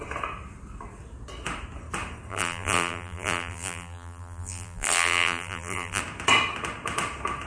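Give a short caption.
Steel bolts, washers, nuts and an Allen key clinking and tapping against the metal bench top and the wishbone as ball joints are bolted onto a suspension wishbone. Many light clinks with a few louder knocks scattered through, and nothing steady underneath.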